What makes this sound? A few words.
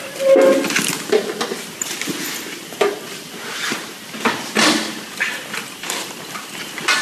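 knocking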